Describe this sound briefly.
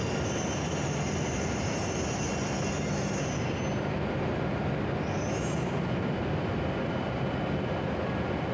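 A Hokuriku Shinkansen W7 series train running into the station.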